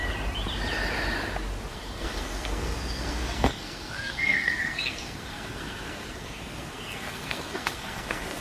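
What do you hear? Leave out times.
Woodland birdsong.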